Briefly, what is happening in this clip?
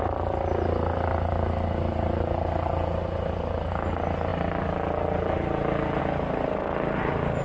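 Narrowboat's diesel engine running steadily with a low hum.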